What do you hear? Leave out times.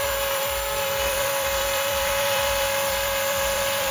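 Electric RC helicopter (Thunder Tiger Mini Titan E325 in an AH-1W Super Cobra scale fuselage) in flight: a steady high motor-and-rotor whine.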